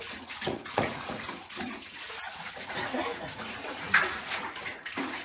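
Water poured from a jug over a wet German Shepherd in a bathtub, splashing and running off his coat in uneven surges. One sharper, louder splash comes about four seconds in.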